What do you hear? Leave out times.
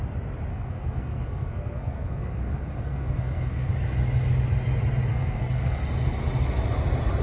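AC-130 gunship's four turboprop engines at takeoff power: a steady low rumble and propeller drone.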